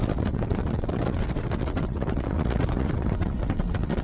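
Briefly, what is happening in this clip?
Helicopter in flight heard from inside an open-door cabin: loud, steady rotor and engine noise with wind rushing at the microphone.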